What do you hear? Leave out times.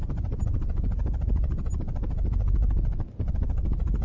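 CH-47 Chinook tandem-rotor helicopter running on the ground with its rotors turning: a loud, steady low rumble of rotor and turbine noise.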